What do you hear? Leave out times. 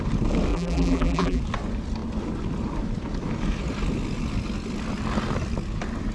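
Mountain bike descending a dirt singletrack: knobby tyres rolling over dirt and small stones, with frequent rattles and clicks from the bike, over a steady low rumble of wind on the microphone.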